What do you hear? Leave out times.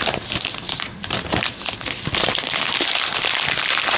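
Clear plastic shrink-wrap being peeled off an iPhone 12 box and crumpled. A few light clicks and rustles come first.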